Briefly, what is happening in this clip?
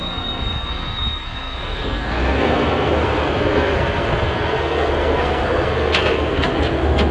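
Caterpillar mini excavator's diesel engine idling.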